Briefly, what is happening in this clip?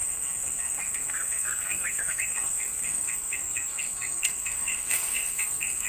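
Steady high-pitched insect drone of tropical forest, with a bird giving two long runs of rapid repeated chirps and a few faint clicks.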